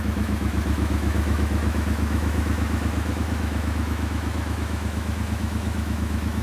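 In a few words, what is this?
motorcycle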